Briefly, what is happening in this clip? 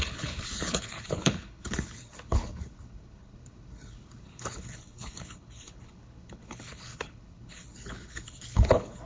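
Paper rustling and crinkling as a receipt and a paper shopping bag are handled, in scattered short bursts with quiet gaps.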